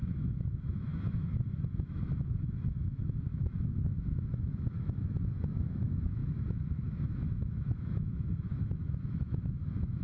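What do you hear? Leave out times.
Wind rushing over the microphone of a camera on a moving motorcycle: a loud, steady rumble that covers the bike's engine and road noise.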